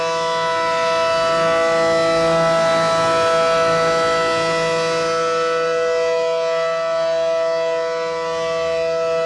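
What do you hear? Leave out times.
Allertor 125 rotating outdoor warning siren sounding a steady alert tone on test, holding one pitch throughout. Its loudness swells and fades slowly as the horn sweeps around.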